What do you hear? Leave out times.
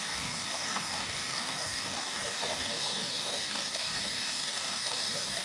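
Faucet running steadily into a sink while its temperature is checked for a 105-degree hand soak.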